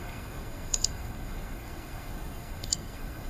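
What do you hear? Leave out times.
Computer mouse buttons clicking, single clicks and two quick double clicks spread irregularly.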